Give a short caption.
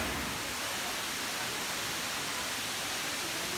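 Steady rush of the Dudhsagar waterfall, with faint human voices underneath.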